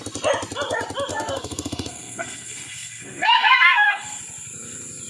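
A dog gives one loud, drawn-out cry, a little under a second long, about halfway through. Before it, a small engine runs with a fast, even beat.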